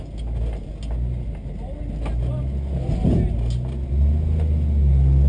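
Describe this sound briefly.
1960 Willys Station Wagon engine pulling at low revs over slickrock, heard from inside the cab.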